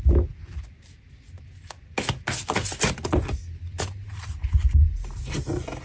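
Tarot cards being handled and shuffled on a cloth-covered table: a quick run of card flicks and snaps about two seconds in, with taps, slides and soft thumps as the deck is split into piles and set down.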